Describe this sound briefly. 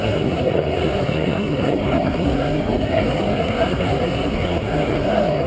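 Rotax 503 two-cylinder two-stroke engine of an ultralight trike running steadily in flight, heard from on board. A loud, even drone whose pitch wavers slightly.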